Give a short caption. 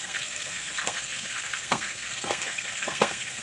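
Steady cooking hiss from a stainless steel pot steaming a bowl of chicken juice on a gas stove, with a few sharp light clicks now and then.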